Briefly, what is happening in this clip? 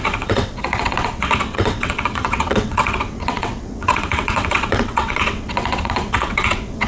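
Fast continuous typing on a TKL mechanical keyboard with Gateron KS3 Black linear switches and PBT dye-sub keycaps: a dense run of key clacks, broken by a few brief pauses.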